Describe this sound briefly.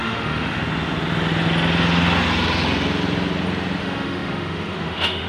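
Road traffic, with a motor vehicle's engine passing.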